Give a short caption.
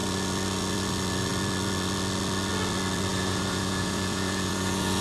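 BAW 2HP 30-litre oil-free air compressor running with a steady, even hum.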